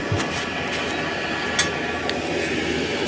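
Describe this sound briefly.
A few sharp metallic clicks and knocks from a tool being worked against a fresh weld on a metal pipe, over a steady background hum.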